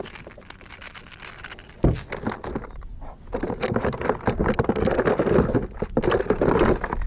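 Handling noises as a freshly landed speckled trout is held in a kayak: clicks and scrapes, a sharp knock about two seconds in, then a busier stretch of rattling and rustling.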